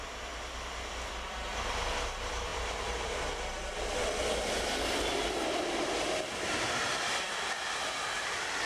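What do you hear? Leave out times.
Diesel locomotive hauling a passenger train.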